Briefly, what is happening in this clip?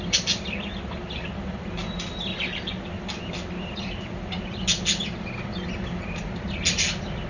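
Budgerigars chirping in short, sharp, scattered calls over a steady low hum.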